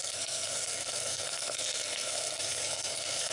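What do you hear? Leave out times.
Chopped onion sizzling in oil in a stainless steel skillet, stirred and scraped with a spatula, with small sharp pops throughout.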